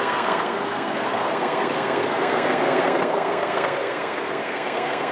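Steady hum of street traffic, with engines running.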